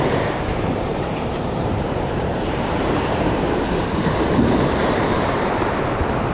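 Small surf waves breaking and washing up a sandy beach, a steady wash of water, with wind buffeting the microphone.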